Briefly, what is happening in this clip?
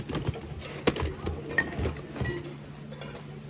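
Plastic VHS tape cases clacking and knocking against each other as they are flipped through in a cardboard box, a dozen or so sharp clicks at irregular intervals. A steady low hum runs underneath.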